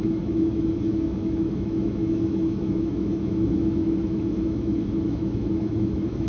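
Airbus A330 airliner in flight, heard inside the cabin: a steady low drone of engines and airflow with an even hum through it.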